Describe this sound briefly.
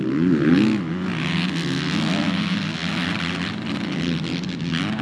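Motocross dirt bike engines racing past, revving up and falling back over and over as the riders work the throttle through corners and jumps.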